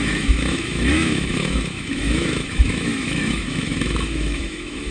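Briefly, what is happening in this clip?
KTM 200 dirt bike's two-stroke single-cylinder engine revving up and down as it is ridden through a muddy wooded trail, with the clatter of the bike over rough ground and a few sharp knocks.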